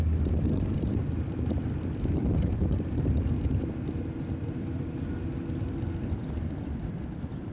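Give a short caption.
Electric bicycle riding along a city street: a steady low rumble of road and wind noise, broken by a few sharp knocks and rattles over bumps.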